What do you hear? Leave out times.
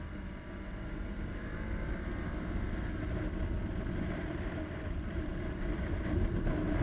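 Motorcycle on the move: steady wind and road rush over the bike-mounted camera, with the engine's drone underneath, its pitch drifting slightly.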